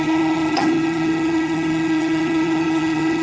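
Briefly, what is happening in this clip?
Hydraulic press pump running with a steady hum.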